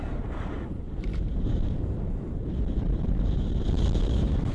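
Wind buffeting an action camera's microphone in tandem paraglider flight: a loud, steady rumble that gets a little louder about three and a half seconds in.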